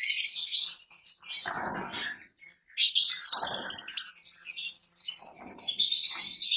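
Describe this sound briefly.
Cockatiels chirping and calling in a breeding cage: a dense, rapid run of high chirps that goes on almost without a break.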